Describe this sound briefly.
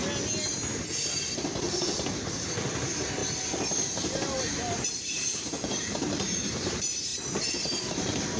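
DeQueen & Eastern freight train's covered hopper cars rolling steadily past, steel wheels clattering over the rails, with some wheel squeal.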